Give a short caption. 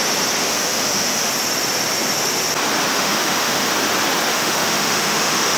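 Shallow mountain river running over stones and boulders: a steady rushing of water.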